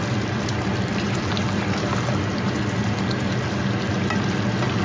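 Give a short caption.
Thick tomato stew simmering and bubbling in a pot while being stirred slowly with a plastic spoon, with a few light clicks of the spoon against the pot, over a steady low hum.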